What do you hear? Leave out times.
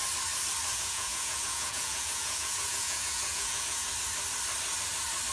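Texture spray gun fed by a Graco RTX 2500 texture sprayer, spraying knockdown texture onto a ceiling: a loud, steady hiss of air and material over a low hum.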